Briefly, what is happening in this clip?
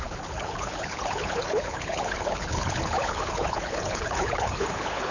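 Rushing mountain stream.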